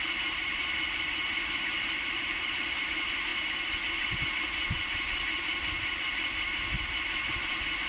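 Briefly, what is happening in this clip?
A motor running steadily, a continuous even drone with a strong high whine in it.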